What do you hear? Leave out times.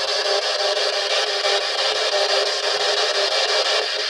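Spirit box sweeping through radio frequencies, giving steady static from its small speaker.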